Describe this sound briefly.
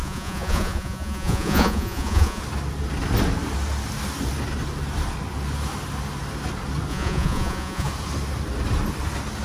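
A catamaran's engine running steadily under way, a constant low hum. Wind buffets the microphone and water splashes now and then.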